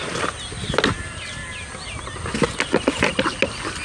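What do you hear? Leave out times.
Canal water sloshing and splashing in about six separate swells as it is worked by hand at the bank.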